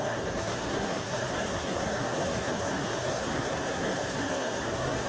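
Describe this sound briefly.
Power looms weaving saree cloth.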